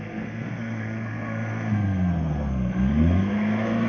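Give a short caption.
Mahindra 4x4 off-road jeep's engine revving up and down over and over.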